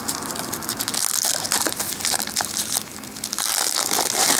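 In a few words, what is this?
plastic wrapper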